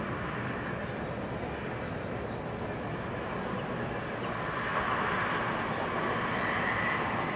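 Distant passenger train rolling through a rail yard: a steady rumble and hiss over city background noise, growing a little louder about four and a half seconds in, with a faint high whine.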